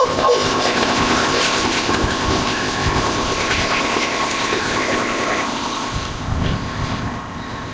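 Creek water running and splashing over rocks, a steady rushing noise that stops abruptly about six seconds in. A few short voice sounds come right at the start.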